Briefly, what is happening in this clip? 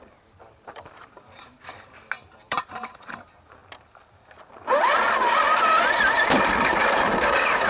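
RC rock crawler's electric motor and gears whining as it drives, the pitch rising and falling with the throttle, mixed with scrapes and sharp knocks from the tyres and chassis going over dirt and logs.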